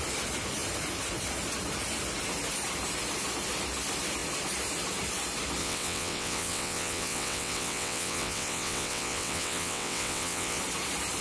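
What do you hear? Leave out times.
Several screw-making machines running at once, a loud, steady, dense metallic clatter with a hiss.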